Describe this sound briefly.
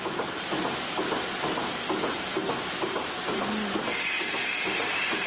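Vacuum milking machine running, its pulsation beating in a steady rhythm, with several bursts of hissing air as the teat cups are put on a cow's teats.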